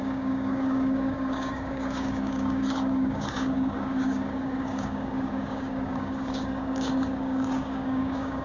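A steady low engine hum, unchanging in pitch, with irregular crunching steps on gravel over it.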